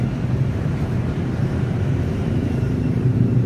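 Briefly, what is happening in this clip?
Steady low rumble of road traffic from a busy boulevard.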